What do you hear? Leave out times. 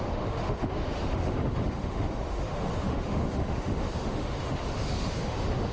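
ICF-built Mumbai suburban EMU train running at speed, heard from aboard: a steady rumble of wheels on the track with a rapid clatter of clicks over the rail joints, and wind buffeting the microphone.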